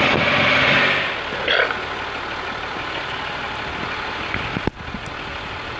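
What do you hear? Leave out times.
Engines of four-wheel-drive off-road vehicles running as they drive over deep sandy ruts.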